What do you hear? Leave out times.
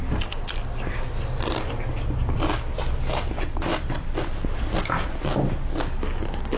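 Close-up chewing and crunching of raw radish pieces, with many short, sharp crunches scattered irregularly over a faint steady low hum.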